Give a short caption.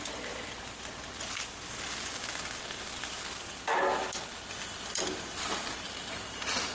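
Chicken wings sizzling on a grill as a steady hiss, with a series of sharp clicks and clanks as the wings are turned over on the grate.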